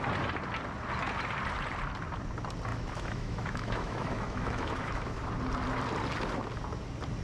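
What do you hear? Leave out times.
Takeuchi compact excavator's diesel engine running steadily while the bucket digs and scrapes through riprap stone, with several sharp knocks of rock against steel.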